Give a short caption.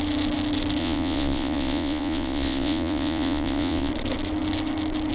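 E-bike motor whining as the bike picks up speed.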